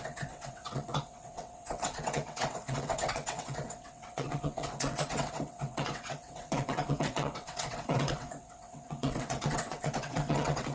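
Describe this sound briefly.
Typing on a Happy Hacking Keyboard Professional Hybrid Type-S with silenced Topre electrostatic-capacitive (contactless) switches: quiet, continuous runs of keystrokes with a few short pauses.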